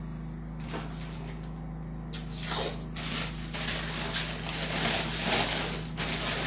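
Irregular rustling and crinkling of something being handled, starting about two seconds in and lasting about four seconds. A faint steady hum runs underneath.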